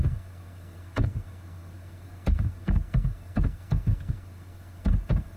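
Computer keyboard keys struck one at a time, irregular dull knocks a few per second with short pauses between runs, over a steady low hum.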